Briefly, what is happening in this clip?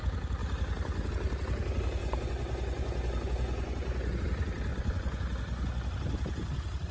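Suzuki V-Strom 800RE's 776 cc parallel-twin engine idling steadily.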